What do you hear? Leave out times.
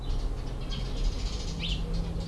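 Birds chirping and singing: many short calls with quick pitch glides, over a faint low steady hum.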